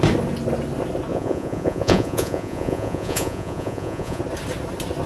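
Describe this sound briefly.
Butter and garlic simmering in a stainless steel saucepan, a faint steady bubbling.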